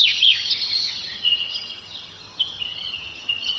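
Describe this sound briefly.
A songbird singing.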